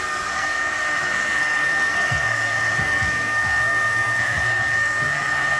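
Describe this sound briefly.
SEEKONE 350 W mini heat gun running: a steady rush of blown air with two steady high whining tones from its fan motor.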